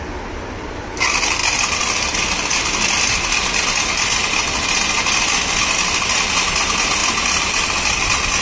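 Small DC motors of a solar-powered robotic grass cutter switched on about a second in, then whirring steadily as the wheels drive the robot across the floor.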